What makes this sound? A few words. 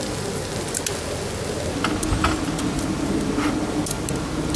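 melted plastic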